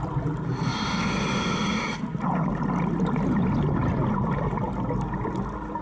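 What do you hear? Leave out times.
A scuba diver breathing through a regulator, heard underwater.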